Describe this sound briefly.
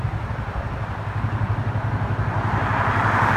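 A vehicle engine idling with a steady, rapid low pulse.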